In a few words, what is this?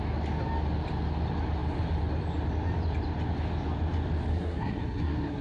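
diesel locomotive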